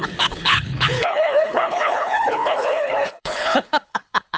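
A dog whining and yelping in a wavering pitch for about two seconds, starting a little over a second in. Near the end, a run of short, evenly spaced pulses follows, about three to four a second.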